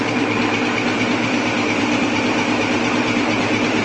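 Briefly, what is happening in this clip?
Napkin tissue paper making machine running steadily: a continuous mechanical hum with a steady high whine over it.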